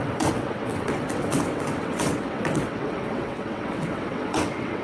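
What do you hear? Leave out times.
Sparse, irregular clicks and taps at a computer keyboard, a few sharper than the rest, over a low steady room hiss.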